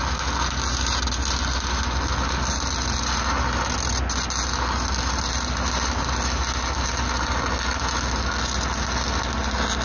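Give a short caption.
Stick welding with a 5/32 Lincoln 6011 rod at about 101 amps.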